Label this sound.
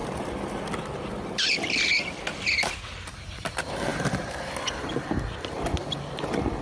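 skateboard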